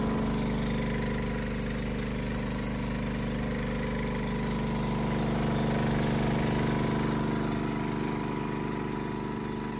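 Small petrol engine of a fire-fighting water pump running steadily, driving the pump as it sprays water.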